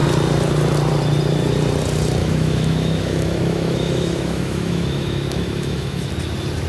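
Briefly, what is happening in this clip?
A motor vehicle's engine passing by.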